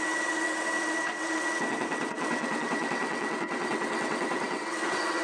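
Trotec Speedy400 CO2 laser cutter's fume filter unit running with a loud, steady whine and rush of air. About two seconds in, a fast, even rattle of roughly a dozen pulses a second from the laser cutter at work joins it for about three seconds, then stops.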